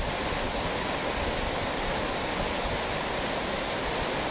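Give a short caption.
Lidder River rapids rushing steadily over a wide, rocky, shallow bed, with wind rumbling on the microphone now and then.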